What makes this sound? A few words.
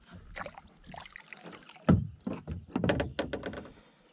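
kayak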